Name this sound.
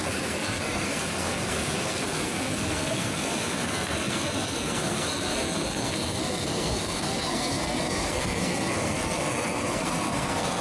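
creek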